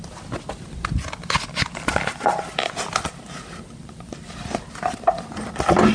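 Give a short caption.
Handling noise from a hand-held phone: scattered rubbing, scraping and clicking.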